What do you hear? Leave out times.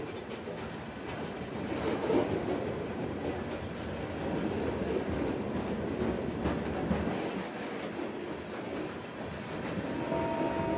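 Loaded coal hopper cars of a freight train rolling past, their steel wheels rumbling and clacking on the rails, with recurring swells.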